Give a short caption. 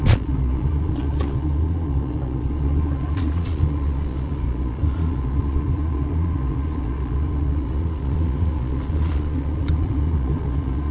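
Melting furnace burner running with a steady, deep rush, with scattered short clicks and knocks over it.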